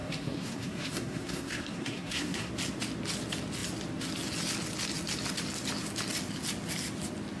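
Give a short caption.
Thin disposable gloves rustling and crinkling as hands fold and press soft chocolate cookie dough around a piece of chocolate.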